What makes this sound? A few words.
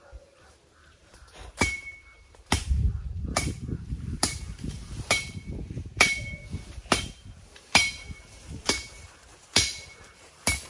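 chopping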